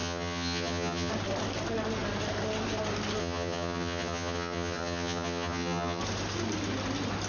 gamla linköping, veranda, rain, house martins
Linköping, Sweden